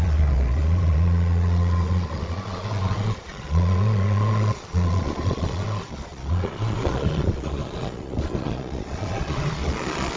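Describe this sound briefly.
Nissan Patrol Y60's engine revving hard as the 4x4 works through deep snow. There is a loud, held stretch early on.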